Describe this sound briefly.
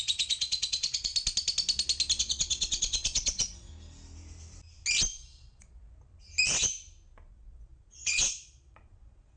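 Fischer's lovebird singing a long ngekek.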